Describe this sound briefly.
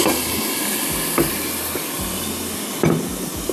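Water poured from a glass jug into hot oil with curry leaves and ground spices in a pan.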